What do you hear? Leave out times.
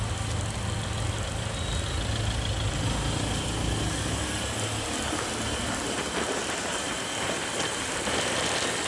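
Road traffic heard while riding among cars.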